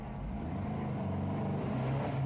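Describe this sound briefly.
VW Super Beetle Baja Bug's air-cooled flat-four engine, heard from inside the cabin while driving.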